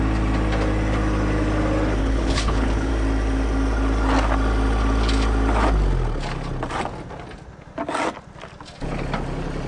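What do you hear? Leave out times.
John Deere 1025R sub-compact tractor's three-cylinder diesel engine running steadily while the front loader works dirt. The sound drops away briefly.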